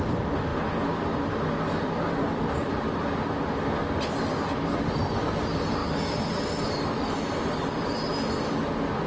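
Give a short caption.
Fukui Railway 610-series high-floor tram running on street track, heard from inside the cab: a steady rumble of motors and wheels on rails.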